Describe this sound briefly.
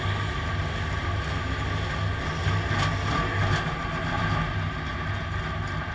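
Race car engine idling and running at low speed, heard from inside the cockpit as a steady low rumble.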